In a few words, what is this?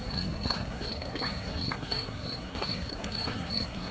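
cricket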